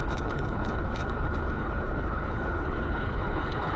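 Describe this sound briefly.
Steady engine and road rumble inside a moving car, picked up by a dashcam.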